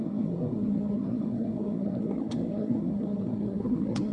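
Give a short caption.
Simulated propeller-aircraft engine sound from a flight-training simulator: a steady, even drone at reduced approach power.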